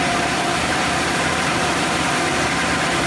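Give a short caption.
Pallet-rack step beam roll forming machine running steadily: a constant mechanical din of its motors and roller stands forming steel strip.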